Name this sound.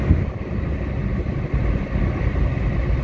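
car horn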